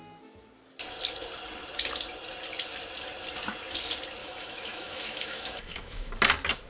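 Water running from a tap into a sink, starting about a second in and easing off shortly before the end, with a short louder burst of noise near the end.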